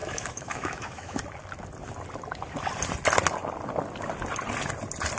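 Someone pushing on foot through a swampy thicket: dry leaves and twigs crackling underfoot and branches brushing past, with a few sharper snaps, the loudest about halfway through.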